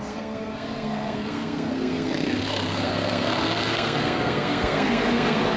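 Historic touring-car racing engines running at full throttle, growing steadily louder as the cars come closer.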